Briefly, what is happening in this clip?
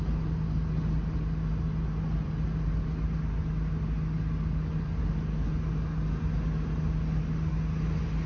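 1983 Alfa Romeo GTV6's 2.5-litre V6 heard from inside the cabin, holding a steady drone at constant highway cruising speed over tyre and road rumble.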